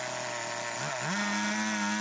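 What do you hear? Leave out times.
Two-stroke chainsaw cutting into a log. It runs at a lower speed.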